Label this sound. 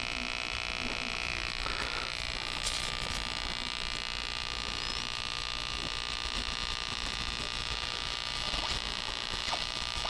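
radio static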